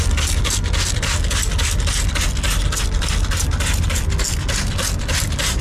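Rapid back-and-forth hand scrubbing on a semi truck's aluminum wheel during an acid cleaning pass, about five or six strokes a second, over a steady low hum.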